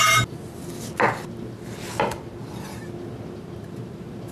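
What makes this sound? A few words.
kitchen knife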